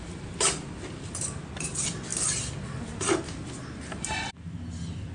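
Steel spoon scraping and knocking against a metal kadai as cooked rice is mixed into fried grated carrot. The knocks come at irregular intervals, several times over the stirring.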